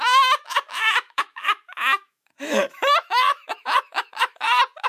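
Uncontrollable high-pitched laughter in rapid bursts, about three or four a second, with a brief catch of breath about two seconds in.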